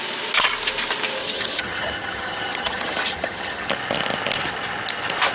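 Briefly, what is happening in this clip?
Steel C-clamps being handled and tightened on a glued-up block of pallet wood: their sliding T-bar handles clink and rattle.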